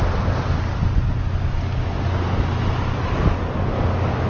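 Wind buffeting the microphone: a steady low rumble, with surf washing behind it.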